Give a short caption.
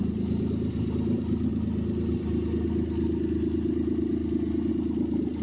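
1989 Dodge Caravan's engine running steadily just after starting, after years of sitting. Its exhaust note is one the owner puts down to an exhaust that has rusted out.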